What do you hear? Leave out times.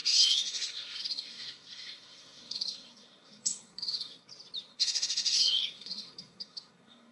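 Oriental greenfinch (grey-capped greenfinch, Chloris sinica minor) singing: phrases of rapid twittering chirps and trills, broken by short pauses.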